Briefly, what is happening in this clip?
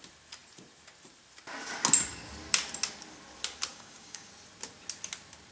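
A wrench working a 10 mm bolt tight: irregular sharp metallic clicks and ticks.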